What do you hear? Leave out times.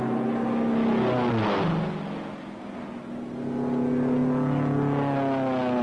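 A Grumman F6F Hellcat's Pratt & Whitney R-2800 radial engine makes low, fast fly-pasts, its note dropping in pitch as the plane passes.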